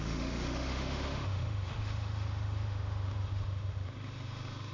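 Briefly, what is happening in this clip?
Sidecar motorcycle engine pulling away.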